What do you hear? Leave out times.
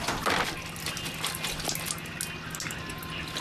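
Water dripping, sloshing and splashing as a plastic colander of cut vegetables is dipped, lifted and shaken over a plastic basin of water, with a few louder splashes. A faint steady low hum runs underneath.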